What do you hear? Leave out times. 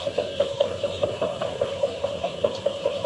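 Continuous high peeping from a large flock of day-old broiler chicks.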